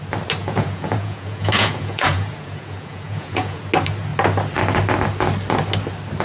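Scattered light taps and clicks of fingers pressing and shaping plasticine on a modelling board, over a faint steady low hum. The sharpest tap comes about two seconds in, with a quicker run of small taps a little later.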